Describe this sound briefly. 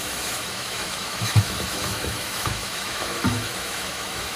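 Chopped callaloo greens and vegetables sizzling in a large pot as a wooden spoon stirs them.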